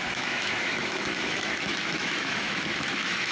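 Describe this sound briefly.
An HO-scale model train, a rake of Gass covered wagons, rolling steadily along the layout track, with a few sharp clicks from the wheels.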